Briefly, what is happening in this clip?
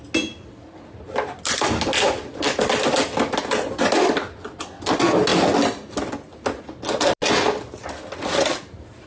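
Plastic wrapping film crinkling and crackling as it is pulled off a wooden crate of oysters, in several loud bursts.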